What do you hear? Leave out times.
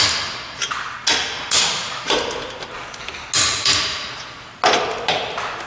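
Click-type torque wrench clicking again and again as the wheel's lug nuts are rechecked at the set torque of 86 foot-pounds.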